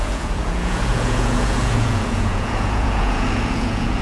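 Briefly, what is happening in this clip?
A motor vehicle running close by in street traffic.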